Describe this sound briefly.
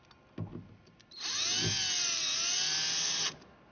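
Cordless drill driving screws through a hatch ring into a plastic kayak deck.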